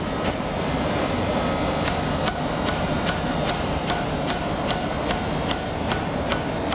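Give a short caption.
A power forging hammer working a red-hot steel bar.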